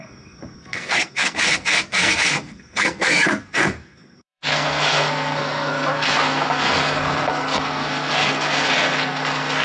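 Cordless drill running in about six short bursts over the first few seconds, one winding up and down in pitch. After a break, potting soil pours steadily from a bag into a plastic barrel bed, with a faint hum underneath.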